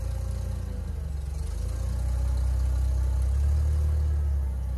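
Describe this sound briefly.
Engine of a large forklift carrying a boat, running steadily.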